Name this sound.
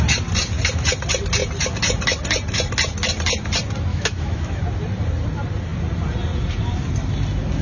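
spoon and bowl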